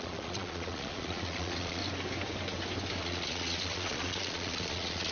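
Case MX110 tractor's diesel engine running steadily under load, pulling a seed drill, with the drill's spring tines and coulters rattling and clicking as they cut through the soil.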